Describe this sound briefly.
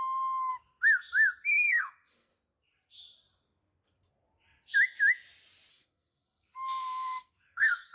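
Caged black-throated laughingthrush singing.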